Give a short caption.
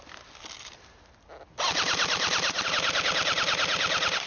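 AK-47 airsoft electric gun (AEG) with a metal gearbox firing on full auto.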